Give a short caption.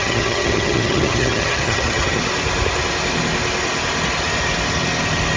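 Car engine idling steadily.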